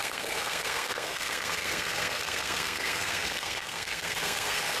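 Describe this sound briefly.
Chicken leg quarters deep-frying in hot oil in a deep stainless stockpot: a steady, loud sizzle with the oil spitting, which the cook puts down to a little water left on the parboiled chicken. A few light clicks come from tongs against the pot.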